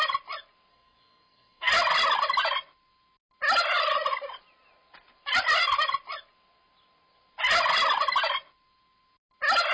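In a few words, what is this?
turkey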